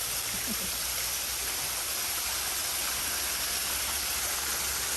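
Water running along a narrow stone channel: a steady, even rushing hiss.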